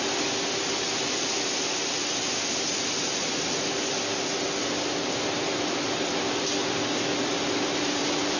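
PET bottle washing line machinery running: a continuous rushing noise with a steady two-note hum underneath.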